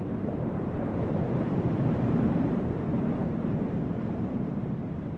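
Jet aircraft fly-by: a rushing engine noise that swells to its loudest about two seconds in, then slowly fades as the jet passes.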